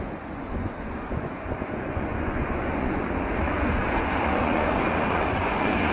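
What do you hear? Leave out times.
A B-52 bomber's eight jet engines at take-off power as it climbs out and passes overhead.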